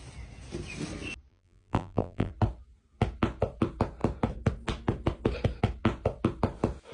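A hand patting quickly and rhythmically on a bed, about five pats a second. It starts about one and a half seconds in with a few pats, pauses briefly, then keeps a steady beat until just before the end.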